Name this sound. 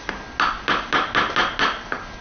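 surgical mallet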